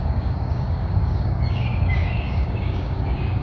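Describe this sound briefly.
Outdoor ambience: small birds chirping in short, repeated calls over a steady low background rumble.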